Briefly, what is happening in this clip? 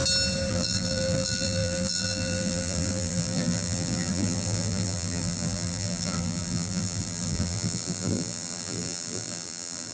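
Steam tank locomotive running slowly past at close range: a low rumble and regular clicking as it goes by.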